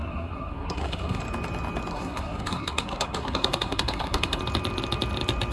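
Two HO model locomotive chassis creeping along the track at a low speed step, their original drivetrains giving fast, irregular clicking from about half a second in, growing denser later, over a faint steady high tone. The clicking is the noisier, jerkier running that goes with the older Lenz decoder, against the smoother ESU LokPilot V5 with coreless-motor settings.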